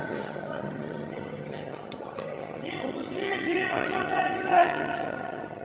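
Indistinct shouting voices in a large indoor sports hall, loudest from about three to five seconds in, with a few short sharp knocks in the first couple of seconds.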